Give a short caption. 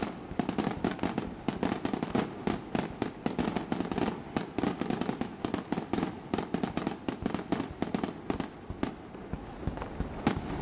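Aerial firework shells bursting in a dense, unbroken barrage, many bangs and crackles overlapping with hardly a gap.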